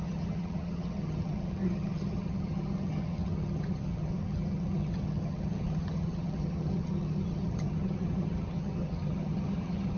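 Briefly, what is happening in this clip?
Boeing 717's Rolls-Royce BR715 turbofan engines running at taxi power, heard from inside the cabin.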